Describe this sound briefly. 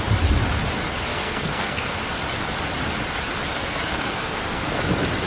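Heavy rain falling steadily and splashing on a wet surface.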